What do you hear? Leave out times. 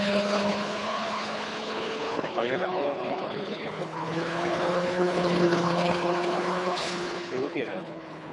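Supercars accelerating hard past one after another, among them a Mercedes C63 AMG Black Series and a Ferrari 458 Spider, both naturally aspirated V8s. The engine notes rise and drop in pitch as the cars work through their gears, in several separate passes.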